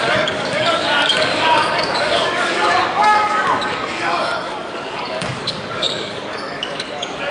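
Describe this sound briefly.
Game sound of a basketball bouncing on a hardwood gym floor, with voices echoing around the hall.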